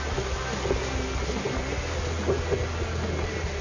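Steady rush of wind buffeting the microphone and water running past the hull of a sailing yacht under way at sea, with a constant low rumble.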